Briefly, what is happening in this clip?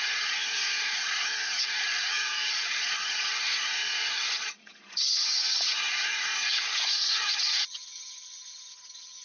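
Wood lathe spinning a wood-and-resin vase while a hollowing tool cuts inside it: a faint steady cutting hiss over a low hum, with two brief dropouts.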